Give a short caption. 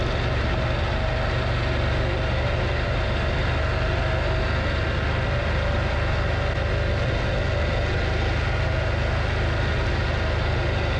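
Adventure motorcycle's engine running at a steady speed while riding, with no revving up or down.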